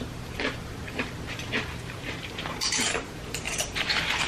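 Eating sounds at a table: scattered soft clicks and taps of a fork in a bowl and tortilla chips being handled, with a brief louder crackle about three seconds in.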